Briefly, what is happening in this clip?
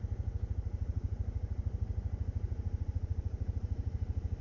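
Auto-rickshaw engine running with a steady low drone.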